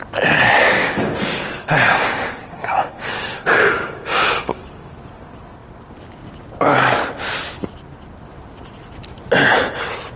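A man's forceful, breathy exhalations and gasps from heavy lifting exertion: about six loud bursts, mostly in the first five seconds, then two more around seven and nine and a half seconds in.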